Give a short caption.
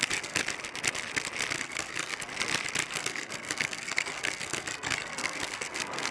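Steady rush of wind noise on a bike-mounted camera's microphone while riding a track bike at about 25 mph, mixed with the rumble of tyres on the track.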